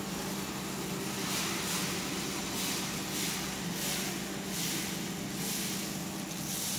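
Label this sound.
ladle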